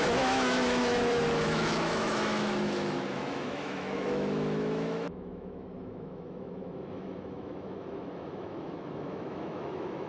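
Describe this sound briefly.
Super 6000 class stock race cars with V8 engines running past loud, their engine notes rising and falling as they accelerate and shift.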